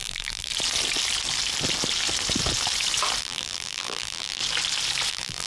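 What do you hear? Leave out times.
Sausages sizzling in a griddle pan over a wood fire, a steady hiss with many sharp crackles and pops.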